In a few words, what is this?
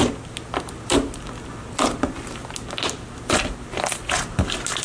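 slime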